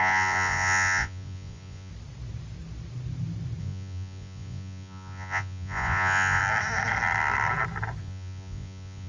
A strange water meter. Nobody's using water, but the counter makes roundtrips, a little +1, a little -1, and... +1, -1, +1, -1...... and again again again... This makes curious sounds !